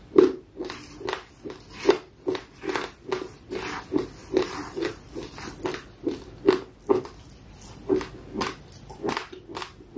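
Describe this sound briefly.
Close-up chewing of raw basmati rice.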